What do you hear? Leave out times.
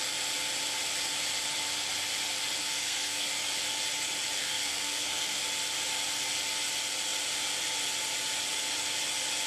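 Electric power sander running steadily on oak, a constant machine whine over a hiss of abrasive on wood, with no pauses or changes in speed.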